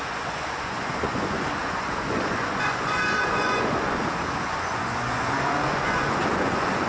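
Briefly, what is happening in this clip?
City street traffic: a steady wash of cars passing.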